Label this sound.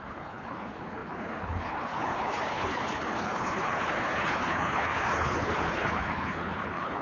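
vehicle noise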